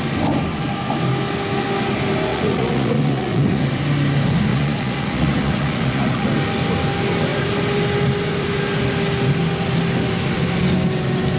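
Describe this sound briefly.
Inside a moving Trolza-5265 'Megapolis' trolleybus: the electric traction drive whines in steady tones that slide down and back up as the trolleybus slows and speeds up, over constant road rumble.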